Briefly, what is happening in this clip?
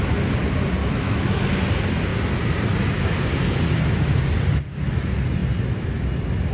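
Dense road traffic, a stream of motor scooters and motorcycles, running steadily with a constant engine and tyre rumble.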